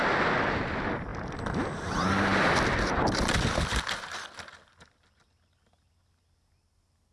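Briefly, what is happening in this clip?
Air rushing over an FPV glider's onboard camera microphone as it skims low over grass.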